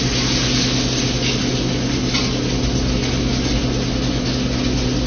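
Bacon sizzling in a frying pan, a steady hiss with faint crackle, over a low steady hum.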